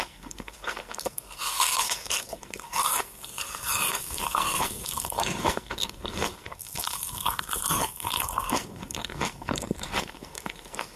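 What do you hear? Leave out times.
A person chewing crisp, juicy raw apple slices right at the microphones: irregular wet crunches and mouth smacks.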